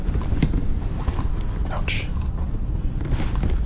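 Wind buffeting the microphone as a steady low rumble, with a few faint taps from a bluegill being handled on a plastic bump board and a short breathy hiss about two seconds in.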